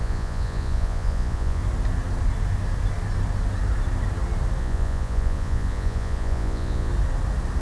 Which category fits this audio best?
Soundscapes > Nature